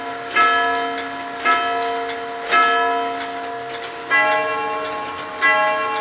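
Gustav Becker Vienna regulator's grand sonnerie strike: hammers hit steel gong rods about once a second, each stroke ringing on. Four strokes on the higher quarter rod mark the fourth quarter, the full hour. Then the slightly longer, deeper hour rod starts counting the hour, three strokes so far.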